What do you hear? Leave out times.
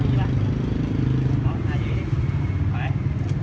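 A motorbike engine idles close by in a steady low rumble beneath people talking.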